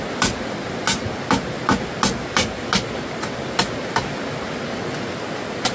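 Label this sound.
hammering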